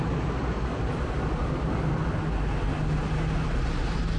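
Hong Kong double-decker electric tram running, heard on board: a steady rumble with a low hum that comes and goes.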